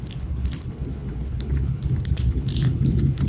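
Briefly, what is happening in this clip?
Several kittens eating from small bowls.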